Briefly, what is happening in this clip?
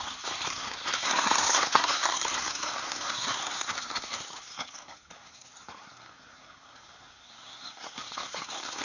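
A 1/18-scale electric RC truck driving over loose gravel: motor whirring and tyres crunching and scattering stones.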